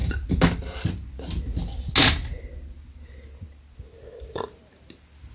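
Handling noise from a hand-held camera being moved: a low rumble and rustling with a few clicks, a sharp knock a little over one and a half seconds in, then only faint small clicks.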